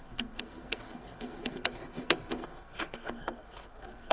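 Hand screwdriver driving screws through a security camera's plastic mounting bracket into the soffit: a string of small, irregular clicks and ticks.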